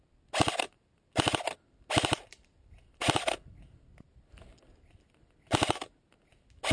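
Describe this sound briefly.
Airsoft rifle firing eight short full-auto bursts, each a quick string of rapid shots.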